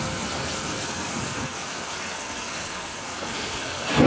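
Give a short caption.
Heavy rain falling steadily, with thunder.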